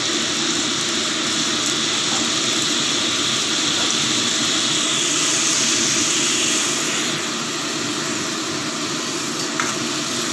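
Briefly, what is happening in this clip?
Spiced curry gravy simmering and sizzling in a metal kadai with fried pomfret pieces in it, a steady hiss throughout.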